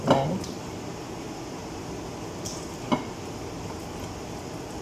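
Plastic-gloved hands working egg-coated chicken pieces in a bowl: soft wet handling with a few light taps, about two and a half seconds in and again near the end, over a steady background hiss.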